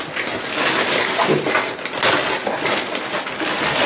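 Thin plastic shipping bag crinkling and rustling in uneven bursts as it is pulled and worked off a shoebox.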